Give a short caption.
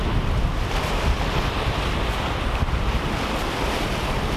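Sea surf washing and breaking over shoreline rocks, under a steady rush of wind buffeting the microphone with a heavy low rumble.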